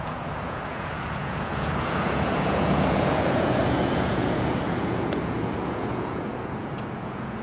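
A road vehicle passing: its tyre and engine noise swells to a peak about two and a half seconds in, then fades away. A horse's hooves beat faintly on grass underneath.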